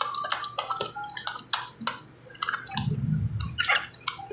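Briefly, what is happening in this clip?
Two-week-old pug puppy suckling milk from a feeding syringe: faint wet smacking and many small clicks of its mouth.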